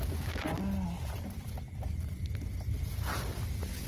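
Dry grass stalks and leaf litter rustling as a hand parts them, in a few short bursts over a steady low rumble.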